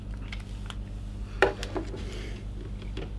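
A few light clicks and clinks of a screwdriver and a small handheld light being handled and set down on a desk. The loudest comes nearly one and a half seconds in, with another just after. A steady low hum runs underneath.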